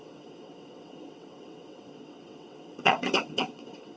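A woman's short laugh, three quick bursts about three seconds in, over faint room hiss.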